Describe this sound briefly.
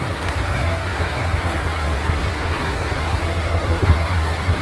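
Shallow river water rushing over rocks, a steady even wash, with a low rumble of wind on the microphone underneath.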